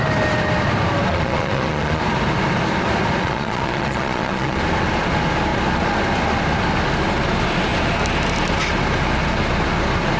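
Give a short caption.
Ride inside a 1992 Neoplan AN340/3 coach: its Detroit Diesel Series 60 inline-six diesel and drivetrain rumble under a whining tone.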